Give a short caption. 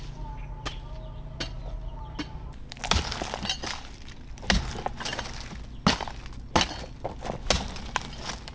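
Hand hoe chopping into stony red soil.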